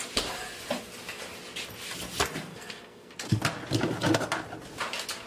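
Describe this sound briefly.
A run of knocks, bangs and clatter of objects.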